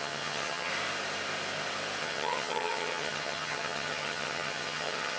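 Steady rush of air from a cold-air skin cooler blowing through its hose onto the arm during laser tattoo removal, with a steady low hum underneath.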